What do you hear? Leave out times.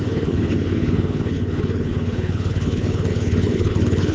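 13.5 horsepower Briggs & Stratton engine of a mini skid steer loader running steadily as the loader drives about, its pitch shifting only slightly.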